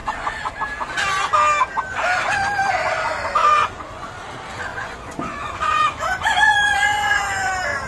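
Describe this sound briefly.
A flock of broiler parent-stock chickens: roosters crow repeatedly over hens clucking, with calls that bend and fall in pitch. A few sharp knocks sound in between.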